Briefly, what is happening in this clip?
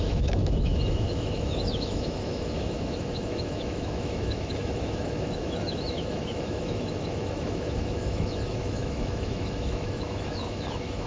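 Bush waterhole ambience.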